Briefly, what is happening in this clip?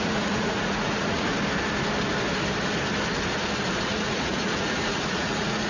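Sawmill machinery running steadily: a loud, even mechanical din with a constant low hum.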